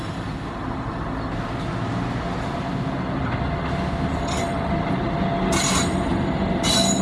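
Express passenger train hauled by a WAG9 electric locomotive running through a station at speed: a steady rumble of wheels on rails that grows louder, with several short high-pitched wheel squeals from about four and a half seconds in.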